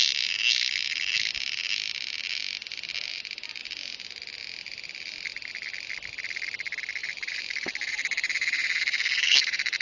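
Cricket (cheeveed) calling: a loud, continuous, high-pitched pulsing buzz that eases off toward the middle and swells again near the end.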